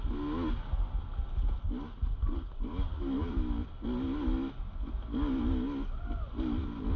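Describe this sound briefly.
250 cc racing motorcycle engine revving up and down over and over as it is ridden hard through the course, with a steady low rumble underneath.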